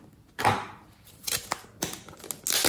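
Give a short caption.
Soft slime being squeezed, kneaded and stretched by hand: irregular sticky clicks, crackles and squelches.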